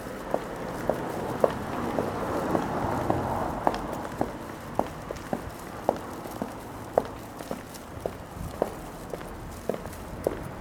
a woman walks through a narrow street at the time of shops closure: doors are locking and rolling shutters closing with their noisy crack
2 November, ~19:00